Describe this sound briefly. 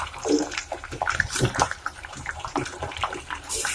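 Raw chicken pieces sizzling in hot oil in a stainless steel pot on full flame, with a ladle clinking and scraping against the pot as it stirs.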